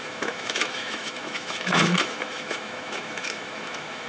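Paper handling as a thank-you card is opened: soft crinkles and light clicks, with one short, sharper tap about two seconds in.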